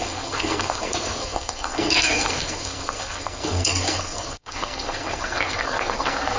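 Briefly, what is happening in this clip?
Curry boiling in an aluminium pot with a steady bubbling hiss, while a stirring utensil knocks against the pot half a dozen times.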